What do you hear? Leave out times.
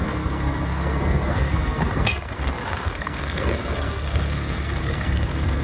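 Suzuki GS150 motorcycle's single-cylinder four-stroke engine running while ridden, its note shifting a few times with the throttle, over a steady rush of wind and road noise.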